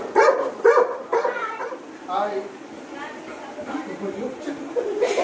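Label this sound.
dog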